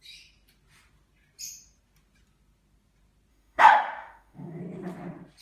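Small dog barking and growling in play as it attacks a teddy bear: a few faint high yips early, then a loud sharp bark about three and a half seconds in, followed by two longer growls.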